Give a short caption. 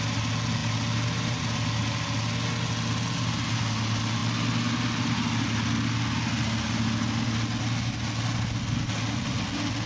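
Carbureted car engine idling steadily, with no revving. It is heard through a poor camera microphone that adds heavy hiss.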